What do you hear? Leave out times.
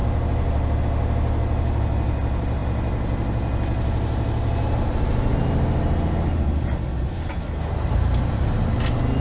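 Semi truck's diesel engine running, heard from inside the cab as the truck moves slowly at low speed, a steady low drone.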